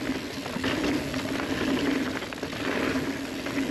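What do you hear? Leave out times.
Ibis Ripley mountain bike rolling fast down a dirt singletrack: continuous tyre noise with a steady hum, and frequent clicks and rattles from the bike over bumps.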